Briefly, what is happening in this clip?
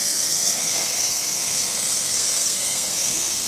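Water spray rinsing a car's painted body panels to wash off a freshly applied spray-on sealant.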